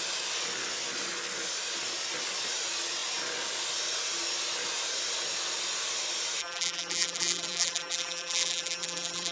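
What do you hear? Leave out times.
Electric hand mixer running steadily at speed, its beaters whipping egg whites into meringue.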